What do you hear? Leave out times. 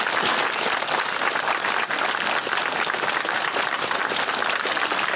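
A large crowd applauding, many hands clapping at a steady level without a break.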